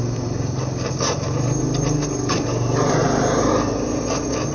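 Gas welding torch flame hissing against an aluminium motorcycle wheel hub, with a steady low hum underneath and scattered crackles and scratches as aluminium filler rod is worked in. The aluminium is being built up to rebuild a bearing seat that has worn oversize and lets the wheel bearing sit loose.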